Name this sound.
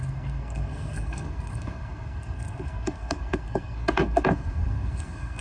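eating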